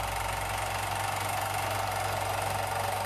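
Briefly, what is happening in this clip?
Belt sander running.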